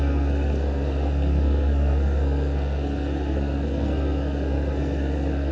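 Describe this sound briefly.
A steady low hum with a constant higher tone above it, unchanging throughout.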